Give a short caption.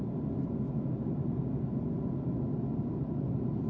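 Steady cabin roar of a Boeing 767-400ER airliner in flight, heard from a window seat: engine and airflow noise, low and unchanging.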